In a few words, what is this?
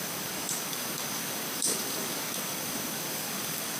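lock parts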